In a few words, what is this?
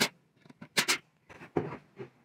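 drill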